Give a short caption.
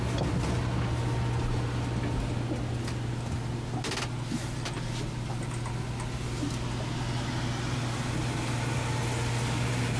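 A steady low mechanical hum.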